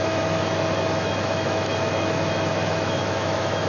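Steady fan-like machine hum with a few faint constant tones running through it, unchanging throughout.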